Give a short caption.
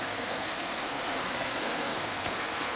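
Steady rush of river rapids.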